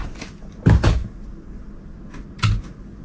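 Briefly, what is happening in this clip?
Scattered clicks of a computer keyboard and mouse, a handful of separate strokes.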